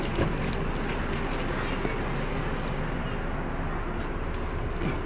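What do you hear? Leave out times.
Steady cabin noise inside a parked coach bus, an even running hum, with faint voices and a few small clicks.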